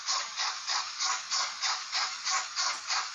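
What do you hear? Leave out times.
Märklin model steam locomotive's sound decoder playing steam chuffs through its small loudspeaker.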